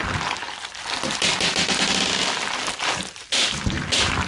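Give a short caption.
Hands squeezing and kneading crunchy slime packed with cut plastic straw pieces and beads, giving rapid crackling and popping clicks.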